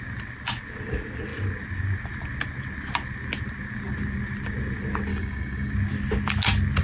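Small metallic clicks and snaps of a Springfield Armory Prodigy pistol's parts being handled during reassembly. There is a sharp click about half a second in, a few lighter ones after it, and the loudest snap near the end.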